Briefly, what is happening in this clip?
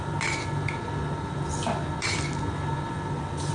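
A metal teaspoon clinking against a container as spoonfuls of sugar are scooped out and tipped into a pan of milk for tea.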